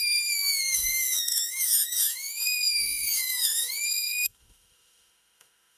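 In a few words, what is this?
power drill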